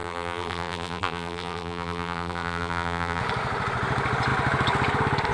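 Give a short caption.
Motorcycle engine running on the move, heard from the rider's seat.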